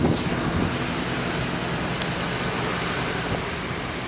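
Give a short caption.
2011 Chevrolet Silverado's 5.3-litre LC9 Vortec V8 idling steadily.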